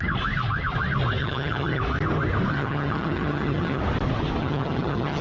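Police siren on a fast yelp, rising and falling about five times a second, that stops about two and a half seconds in. A motorcycle's engine and wind rush run steadily underneath.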